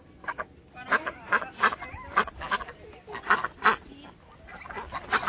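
Domestic ducks, white Pekin-type, quacking: a busy run of short quacks, several a second, overlapping.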